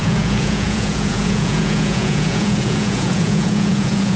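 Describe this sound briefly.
Shrimp and string beans frying in a wok.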